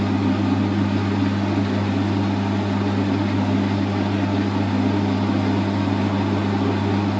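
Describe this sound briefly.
Bosch WAY32742 front-loading washing machine in its Easy-care wash, the drum turning a wet tablecloth through water. A steady low hum runs throughout, with a faint motor whine.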